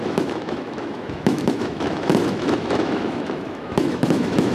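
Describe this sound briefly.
Aerial fireworks display: shells bursting in quick succession over a steady crackle.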